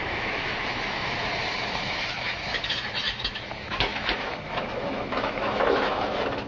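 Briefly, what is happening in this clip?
A pickup truck's engine runs steadily.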